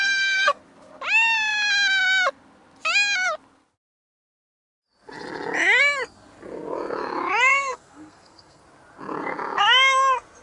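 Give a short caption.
Recorded domestic cat meows played back from a cat-sounds app: three clips in turn, each a run of repeated meows rising and falling in pitch.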